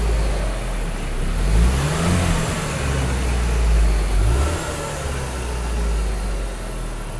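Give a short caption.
Range Rover Evoque engine heard from behind the exhaust.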